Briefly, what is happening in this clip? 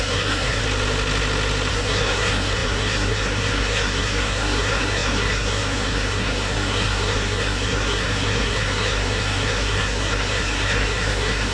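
Onan marine generator engine started.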